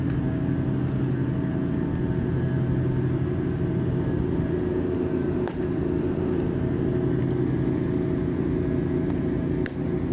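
A steady low mechanical drone with a constant hum runs throughout. Two sharp clicks of the guards' metal-tapped heels come about five and a half and nine and a half seconds in, and a short shouted command comes near the end.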